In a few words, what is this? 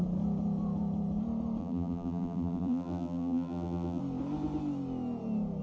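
car engine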